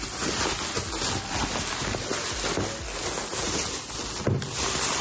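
Bubble wrap and plastic packaging crinkling and rustling as they are handled and pulled off a cardboard box, with one sharp knock about four and a half seconds in.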